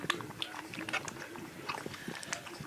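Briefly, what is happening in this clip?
Welsh Springer Spaniel puppies lapping formula milk from a plate for the first time.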